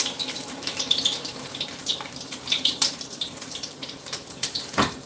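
Breadcrumb-coated rice balls (arancini) frying in shallow hot oil in a stainless pan, a steady crackle of many small pops, with one louder knock about four and a half seconds in as they are turned with spatulas.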